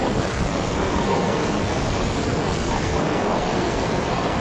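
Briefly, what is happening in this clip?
Radio-controlled 4WD off-road racing cars running laps on an indoor dirt track: a steady, loud wash of motor and tyre noise, with faint whines that rise and fall as the cars accelerate and brake.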